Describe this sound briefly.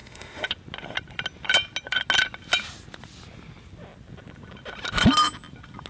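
Metal clinks and clanks from the clamp and lid of an Afghan pressure cooker as it is unscrewed and opened.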